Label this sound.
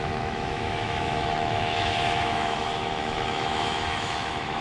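paramotor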